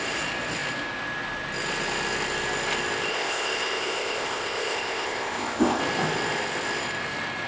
L'Aquila, Piazza Palazzo - 2017-05-29 08-Pzza Palazzo
29 May 2017, 15:00